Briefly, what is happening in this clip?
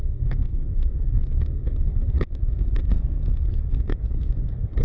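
Twin outboard motors running hard under load, pulling a grounded boat free on a towline: a steady deep rumble with frequent sharp knocks and pops.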